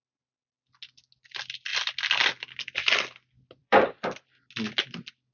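Foil Magic: The Gathering booster pack wrapper crinkling and crackling as it is handled and torn open, starting about half a second in as a run of short crinkly bursts with brief gaps.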